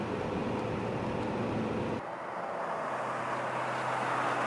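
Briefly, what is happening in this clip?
Car driving on the highway, heard from inside: a steady rush of tyre and road noise over the engine's hum.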